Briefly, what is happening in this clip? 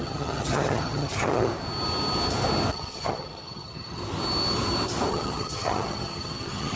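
Nursery tray-seeding line running: a steady machine noise with repeated knocks and clatter from the tray destacker, roller conveyor and gear motor.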